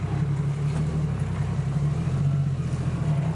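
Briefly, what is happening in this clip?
Toyota Landcruiser 80 Series engine working at low revs as it crawls up a steep rock chute, the revs rising and falling with the throttle.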